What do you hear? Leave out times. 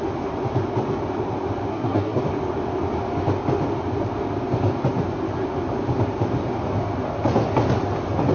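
Yokohama Municipal Subway 3000A train with Mitsubishi GTO-VVVF inverter drive, heard from inside the car while running: a steady rumble of wheels on rail.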